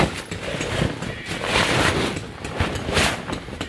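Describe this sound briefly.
Heavy canvas and vinyl rustling and scraping as a rolled swag is handled and pulled from its canvas bag, in repeated swelling bursts.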